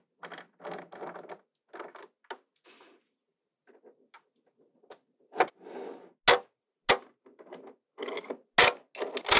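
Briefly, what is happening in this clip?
Small magnetic balls clicking and snapping against each other in sharp, irregular clicks. A plastic card scraping and rattling through rows of the balls as it splits them.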